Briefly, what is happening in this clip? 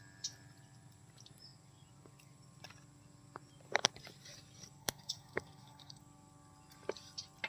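Scattered faint clicks and soft taps of cooked rice being pressed by hand and chicken curry pieces set down on a banana leaf.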